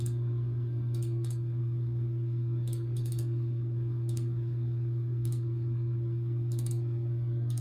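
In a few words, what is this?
computer mouse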